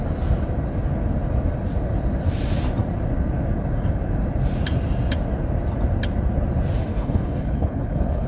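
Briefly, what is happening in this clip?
Steady low hum inside the cabin of a stationary Mercedes-Benz GLS450 SUV with its engine idling, with a few faint clicks as the infotainment controls are worked.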